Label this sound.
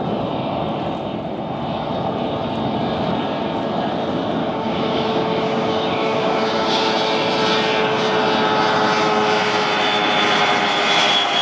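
jet aircraft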